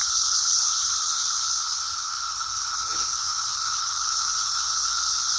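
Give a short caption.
Chorus of Brood X periodical cicadas: a steady, unbroken drone of many insects singing at once, with a lower buzzing pitch and a higher shrill one held together.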